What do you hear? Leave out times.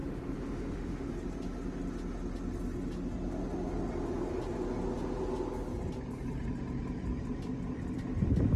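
LS-swapped V8 engine in a 1962 Lincoln Continental idling as the car creeps slowly along.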